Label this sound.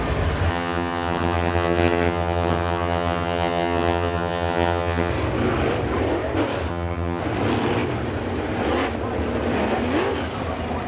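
race car engines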